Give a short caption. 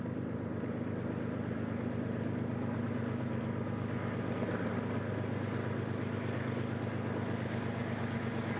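Diesel locomotives of an approaching BNSF intermodal freight train, their engines giving a steady low rumble that grows louder as the train draws near.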